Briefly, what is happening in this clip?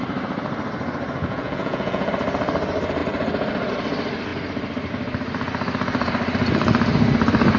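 Helicopter flying nearby.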